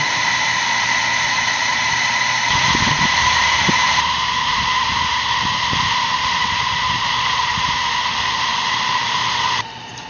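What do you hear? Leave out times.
Live steam scale model of ET&WNC #12 steam locomotive hissing steam steadily, with a faint steady high tone in the hiss.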